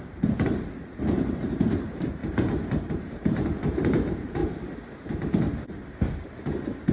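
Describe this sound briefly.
Many aerial fireworks going off at once.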